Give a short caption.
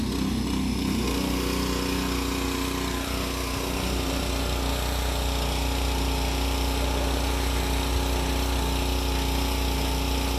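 Pressure washer's small engine running steadily while its wand blasts water onto a truck cab with a hissing spray.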